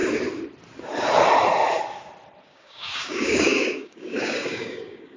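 A person breathing slowly and audibly in and out during a tai chi breathing exercise: four long breath sounds, the loudest about one and a half seconds in.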